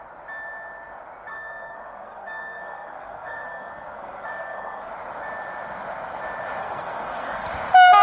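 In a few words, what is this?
train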